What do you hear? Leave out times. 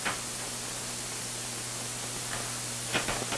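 Steady hiss and low hum of an old 1940s film soundtrack.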